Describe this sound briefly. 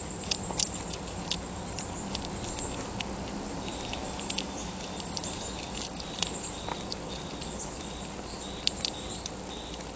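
Baby gray squirrel gnawing an acorn held in its forepaws: small irregular clicks and cracks of teeth on the shell, over a steady low hum.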